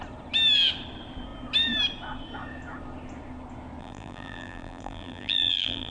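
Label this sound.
turkey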